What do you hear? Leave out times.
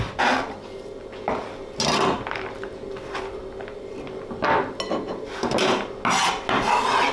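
Chef's knife slicing carrot into thin julienne sticks on a plastic cutting board: runs of quick, sharp knocks of the blade on the board, broken several times by short scraping sounds.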